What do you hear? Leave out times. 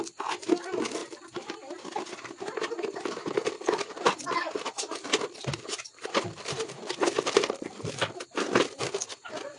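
Thin clear plastic drink bottle being handled: crinkling and crackling of the plastic, with irregular clicks and knocks as bottle pieces are moved about on a hard floor.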